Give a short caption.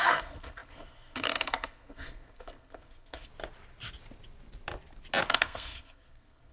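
Nylon zip ties being pulled tight around a power wire: a few quick ratcheting zips.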